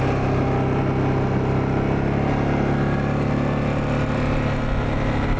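ATV engine running at a steady speed while the four-wheeler is ridden over snow.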